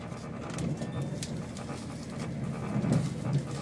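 Passenger train running, its steady low rumble heard from inside the carriage, swelling louder about a second in and again around the three-second mark.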